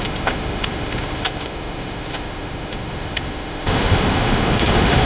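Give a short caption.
Light scattered clicks and taps of a small screwdriver and tiny machine screws as a miniature limit switch is screwed onto a thin aluminium bracket.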